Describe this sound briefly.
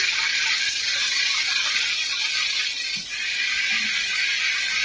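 Spray nozzles inside an octagonal seasoning drum hissing steadily as they spray onto tumbling fried twist snacks.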